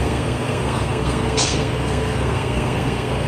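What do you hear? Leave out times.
A steady low rumbling hum.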